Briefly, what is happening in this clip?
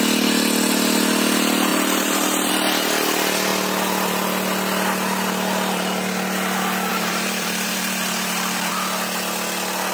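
Small petrol engine of a single-wheel power weeder running steadily.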